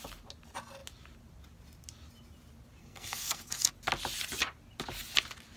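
Hands handling paper and small objects: soft rustling with a few light clicks, busiest a little past the middle, as oracle cards and their guidebook are handled and a pair of glasses is put on.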